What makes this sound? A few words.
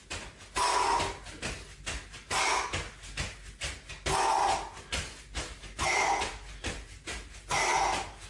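breathing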